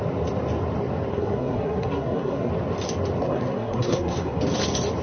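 Clothes and hangers being handled on a closet rail: light rustling and clicks, loudest between about two and a half and four and a half seconds in, over a steady low background hum.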